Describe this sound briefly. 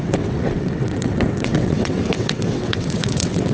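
Wood campfire crackling: scattered sharp pops over a steady low rush.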